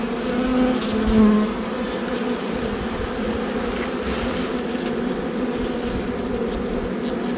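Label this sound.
honeybees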